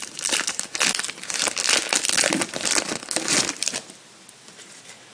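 Foil wrapper of a Match Attax trading-card pack being crinkled and torn open by hand, with dense crackly rustling that stops about four seconds in.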